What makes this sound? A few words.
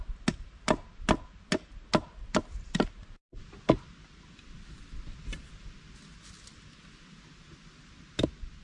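wood sawing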